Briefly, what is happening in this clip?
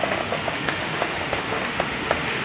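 Rain falling, heard as an even hiss with irregular drops ticking close by.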